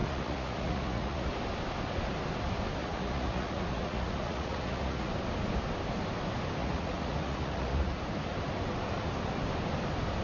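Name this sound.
stream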